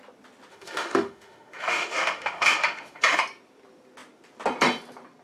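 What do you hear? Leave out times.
Irregular bursts of metallic clinking and scraping as an HP 909A coaxial 50 ohm terminator is handled and worked on by hand to take it apart.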